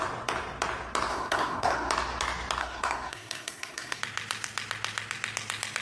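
One person's hand claps: a slow, steady clap of about three a second that breaks a little past halfway into a faster clap of about six a second, growing louder toward the end.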